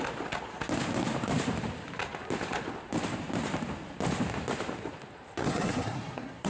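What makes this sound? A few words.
fireworks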